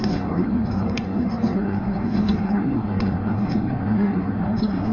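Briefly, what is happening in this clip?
A small blade scraping and cutting into a bar of soap in short, light scratchy strokes, over a steady low hum.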